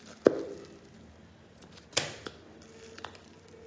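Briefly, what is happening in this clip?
Old slime being pried out of a clear plastic tub with a metal fork and dumped into a plastic bag: irregular plastic crinkling, clicks and knocks.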